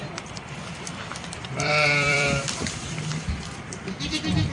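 A goat bleats once, a wavering call a little under a second long, about one and a half seconds in; a shorter, lower goat call follows near the end.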